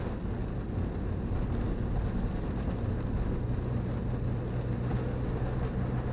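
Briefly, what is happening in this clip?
Steady road noise heard inside a car's cabin on a wet road: tyres hissing through rainwater over a low drone from the engine and drivetrain.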